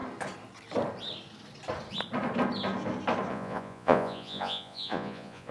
Ziegen in ihrem Stall, quicklebendig.
Sony-D100, int. Mic.
Region Hannover, Niedersachsen, Deutschland, 17 April, 17:36